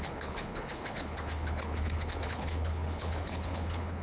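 Semi-toothed grooming scissors snipping the fur along a small dog's ear, a faint quick run of small snips, about five or six a second, easing off near the end.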